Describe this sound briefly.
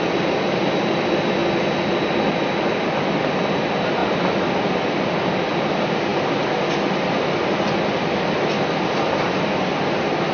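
Steady cabin noise of a jet airliner taxiing after landing, heard from inside the cabin: a constant engine and air-conditioning rush with a thin, steady high whine over it.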